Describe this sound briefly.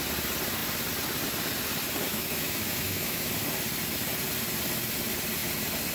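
Engine-driven dry coffee huller with a blower fan running steadily: a dense, even mechanical din with a low hum underneath.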